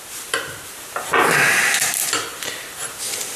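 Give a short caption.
Metal clicks, clanks and short rattles of a ratchet and a steel brake-line flaring tool being worked by hand, as the brake line is clamped into the tool's die block.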